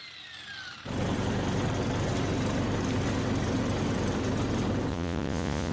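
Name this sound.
angle grinder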